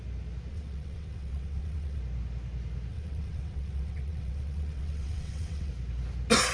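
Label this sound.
ship engine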